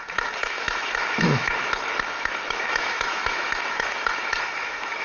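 Audience applauding, with one person's loud, sharp claps near the microphone at about four a second standing out over the crowd's clapping; it tails off near the end.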